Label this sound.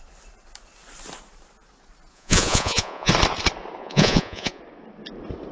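shotgun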